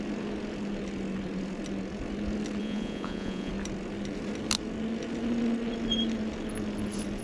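Bicycle coasting downhill: a steady hum over the rushing noise of the ride, with a sharp tick about four and a half seconds in.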